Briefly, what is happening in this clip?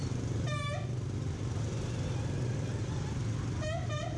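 Steady low rumble of motorcycles riding in a group, with wind on the microphone.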